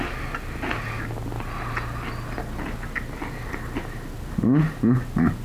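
Chewing a bite of French bread pizza with a hard, crusty crust, mouth closed, giving faint crunching and clicking. About four seconds in come four short hummed 'mm' sounds, the loudest part.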